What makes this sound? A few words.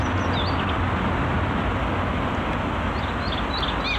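outdoor ambience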